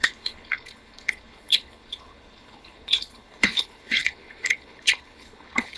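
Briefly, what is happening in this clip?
Close-up eating sounds of rice and curry eaten by hand: wet squelches of fingers mixing the food on the plate, with chewing and lip smacks. They come as many sharp, irregular clicks, a few much louder than the rest.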